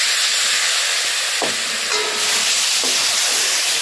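Chopped tomatoes sizzling in hot oil and green pea paste in a kadhai, the sizzle starting suddenly as they go in. A spoon knocks and scrapes against the pan a few times as it is stirred.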